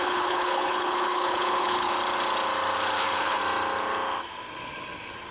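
Wood lathe running while a skew chisel takes a planing cut along a spinning wooden spindle: a steady hiss of the cut over the lathe's motor hum. About four seconds in, the hum stops and the sound fades away as the lathe winds down.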